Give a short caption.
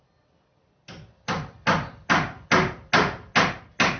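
Hammer nailing into wood framing.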